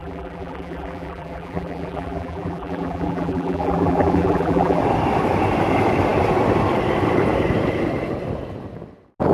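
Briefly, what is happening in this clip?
Vienna tram approaching and passing close by.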